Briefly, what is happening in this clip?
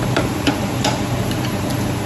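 Chopsticks clicking against a glass bowl and pan rim while starch-coated pomelo-pith cubes are scraped into boiling water: irregular sharp taps.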